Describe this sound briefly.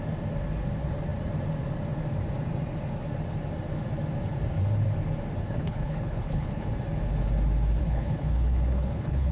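Steady hum of an idling car, heard from inside the parked car.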